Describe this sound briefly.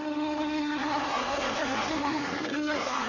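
Several midget race car engines running hard together, their pitch wavering up and down as they work through the turn.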